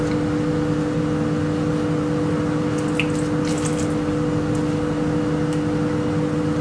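Pieces of marinated chicken being pushed onto a bamboo skewer, a few faint soft wet ticks, over a steady background hum with two held tones.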